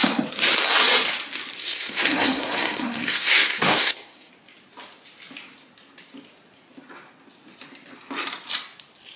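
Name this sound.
plastic wrap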